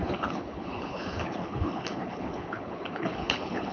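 Soft, wet chewing of a mouthful of rice and curry eaten by hand, with scattered small mouth clicks.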